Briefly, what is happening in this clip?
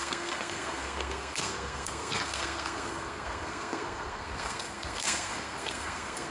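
A few scattered light clicks and knocks over a low steady rumble.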